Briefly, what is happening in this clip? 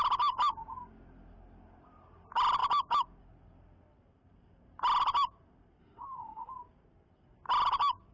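Caged zebra dove (perkutut) cooing.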